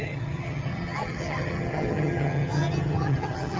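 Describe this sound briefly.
A boat engine running under way.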